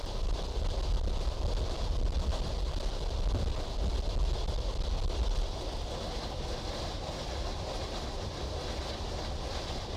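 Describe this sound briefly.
Sundarban Express intercity passenger train running at speed, heard from on board.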